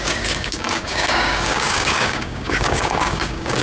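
A sheet of painted drop paper rustling as it is lifted and peeled up off a plastic craft mat, in several short bursts.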